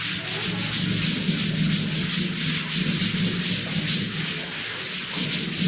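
Blackboard duster wiping chalk off a chalkboard in quick back-and-forth strokes, a continuous scrubbing rub.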